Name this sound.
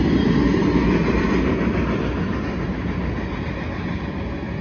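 freight train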